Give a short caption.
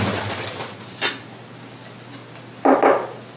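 Hands unpacking a cardboard shipping box: crumpled packing paper and plastic wrap rustling as parts are lifted out and set down.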